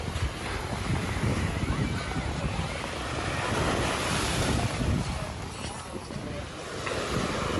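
Small waves breaking and washing up on a sandy beach, with a swell of surf about four to five seconds in, while wind buffets the microphone.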